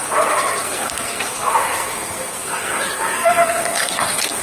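A rooster crowing faintly several times, with one longer, held crow in the second half.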